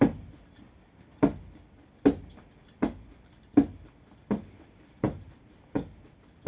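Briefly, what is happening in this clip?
Bread dough being kneaded and rounded into balls by hand on a floured surface.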